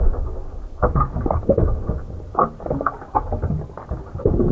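Shards of a terracotta clay pot, just smashed with a hammer, clattering and skittering on concrete and a wooden stump in scattered clicks and knocks, with one sharp knock near the end.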